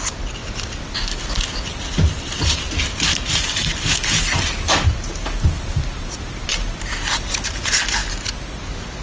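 Stack of paper die-cut labels being flicked through and shuffled in a small cardboard box: faint irregular paper rustles and clicks, with a few soft low taps in the middle.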